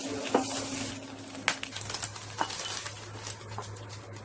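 Diced smoked turkey sizzling in a frying pan over a steady low hum, being fried until crisp. The sizzle fades about two seconds in, giving way to scattered light taps and clicks as the fried pieces are tipped from the pan into a glass bowl.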